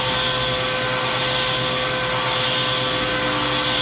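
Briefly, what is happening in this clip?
SYIL X7 CNC mill spindle running at about 7,600 rpm with a 1/4-inch four-flute end mill helically boring a hole on a 2-degree ramp.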